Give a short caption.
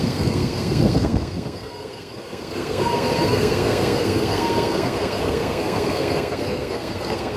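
A vehicle on the move.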